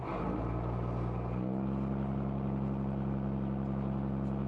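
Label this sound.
boat engine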